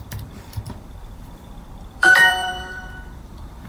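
A few light computer-keyboard typing clicks, then about two seconds in a bright chime rings out and fades over about a second: the Duolingo app's correct-answer sound.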